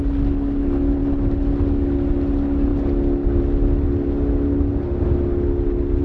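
Outboard motor of a small open skiff running at a steady speed, giving an even hum that holds one pitch throughout, with wind rumbling on the microphone.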